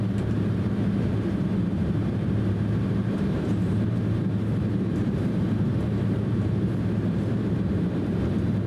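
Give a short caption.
Cabin noise inside a Boeing 767-300 airliner taxiing, its twin turbofan engines at taxi power.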